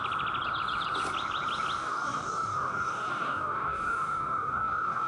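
Steady, high insect drone, with a rapid chirping trill over it for the first two seconds.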